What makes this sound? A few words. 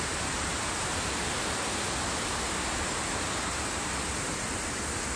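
waterfall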